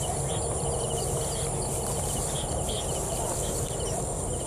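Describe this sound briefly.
Evening rural field ambience: insects chirping steadily, with a constant high trill and faint repeated chirps.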